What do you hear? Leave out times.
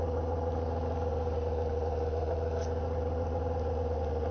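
Yamaha XJ6's inline-four engine idling steadily through a straight-pipe Atalla exhaust with no muffler, a deep, even drone.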